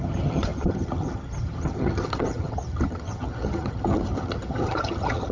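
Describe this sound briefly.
Scattered splashes and knocks of netted fish flopping in a styrofoam box and shallow water.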